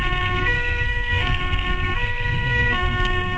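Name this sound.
ambulance siren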